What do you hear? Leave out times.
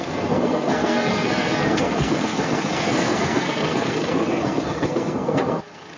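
Toy train running.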